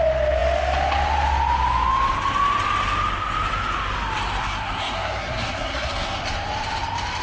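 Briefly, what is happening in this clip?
A wailing siren.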